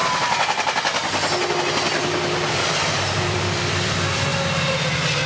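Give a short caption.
Caltrain diesel push-pull commuter train passing at speed without stopping.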